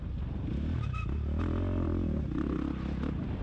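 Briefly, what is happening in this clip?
Motocross bike engine heard from an onboard camera, revving up and dropping back several times as the rider races round the track and works the throttle through straights and corners.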